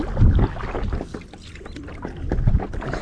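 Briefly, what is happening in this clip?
Water splashing and sloshing around a small floating craft on choppy water.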